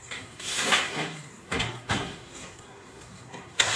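A few knocks and clatter of handled materials, then near the end a corded electric drill starts running as it is pressed to the ceiling trim to fasten it.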